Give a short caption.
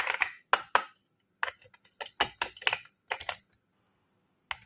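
Small plastic toy camera being handled at its battery compartment.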